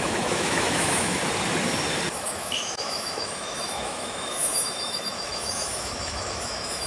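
Steady rush of river water at night, which drops sharply about two seconds in. After the drop, night insects' steady high trills and short high chirps stand out over the water.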